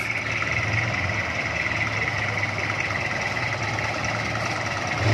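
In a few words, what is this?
jeep engine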